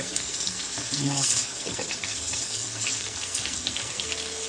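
Plantain slices sizzling and crackling as they shallow-fry in hot oil in a skillet, a steady spatter of small pops. A steady low hum joins about three and a half seconds in.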